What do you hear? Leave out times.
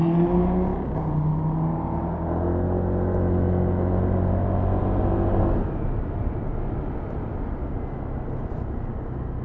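Motorcycle engine heard from the bike while riding.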